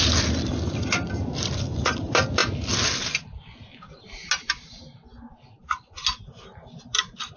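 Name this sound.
gear handling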